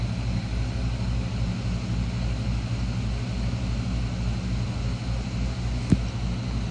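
Steady low rumble of road and engine noise inside a moving car, with one sharp click about five and a half seconds in.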